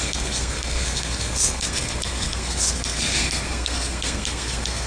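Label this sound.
stylus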